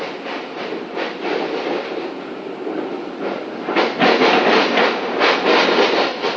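Passenger train wheels clattering over rail joints, heard from inside a moving coach over a steady running rumble. A louder, quicker run of clacks comes a few seconds in.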